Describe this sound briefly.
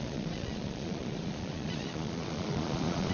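Ocean surf breaking and washing up the sand.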